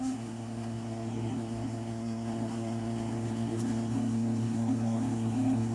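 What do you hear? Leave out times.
A steady low mechanical hum with no rise and fall, slowly growing louder.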